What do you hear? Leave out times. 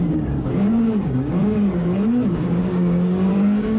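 Skoda Fabia R5 rally car's turbocharged four-cylinder engine, heard from on board, running hard at high revs at full attack on a special stage. The pitch drops and climbs again several times as the car lifts, shifts and accelerates between corners.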